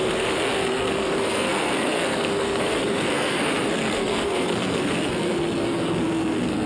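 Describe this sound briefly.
Inline-four engine of a 2004 Honda CBR1000RR Fireblade at full throttle.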